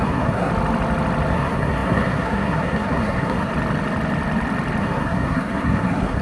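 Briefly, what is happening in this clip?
Chevy Cruze's four-cylinder engine idling steadily with the hood up, running again after a faulty coil pack.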